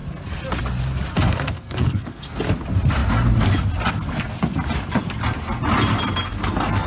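Repeated knocks and clattering as two small boats come together and a man clambers across the gunwale, over a running outboard engine and splashing water.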